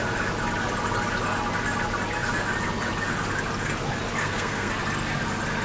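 Water circulating and bubbling steadily in a marine aquarium, over a steady low hum.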